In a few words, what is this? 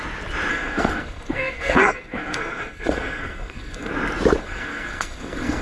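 shotgun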